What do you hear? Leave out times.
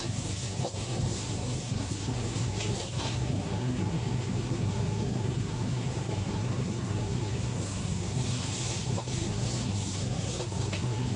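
Stir-frying in a wok over a gas wok burner: the burner's steady roar under a metal ladle scraping and clanking against the wok.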